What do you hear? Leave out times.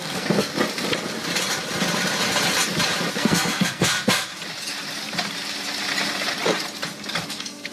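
Hydraulic concrete crusher on an excavator arm biting through a concrete wall: continuous grinding and crumbling of concrete with sharp cracks now and then as pieces break off. Under it runs the steady hum of the excavator's engine and hydraulics.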